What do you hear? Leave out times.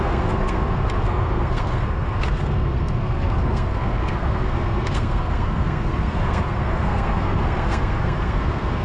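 Wind rushing over the microphone of a camera on a moving bicycle, with car traffic passing on the road alongside. Scattered sharp clicks and rattles come through the rumble.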